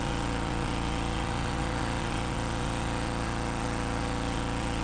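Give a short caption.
A Harbor Freight 2500 PSI pressure washer's 160 cc gas engine running steadily.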